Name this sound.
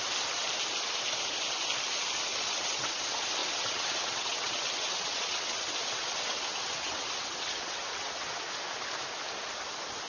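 fountain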